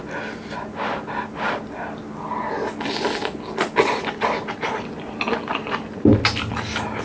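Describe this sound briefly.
Close-up chewing of kimchi and rice: many short, wet, crunchy bites and smacks.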